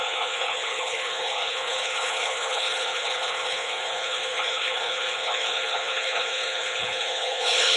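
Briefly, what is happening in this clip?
Small motor-driven spray pump running steadily with a whine, forcing a fine water mist from a brass nozzle on a hose.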